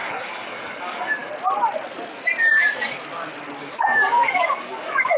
Soundscapes > Urban
Bells at a beach - Spiaggia Di Ponente, Genoa, Italy
Recording of church bells at a beach on the Genoan coast, Italy. 9/9/25
ambience, beach, bell, bells, coastal, nautical